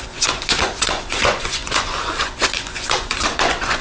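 Tarot cards handled and shuffled by hand: a run of irregular, sharp card snaps and clicks, several a second.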